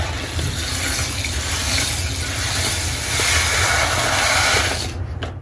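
Dry rice koji grains poured from a plastic bag into a plastic tub of soy sauce and sake: a steady pouring hiss that grows louder past the middle and cuts off suddenly near the end.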